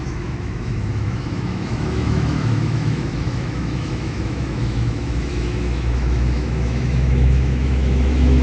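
Low, steady rumble of background noise with no clear events, growing louder near the end.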